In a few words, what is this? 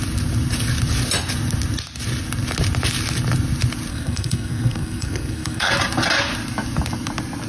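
wood fire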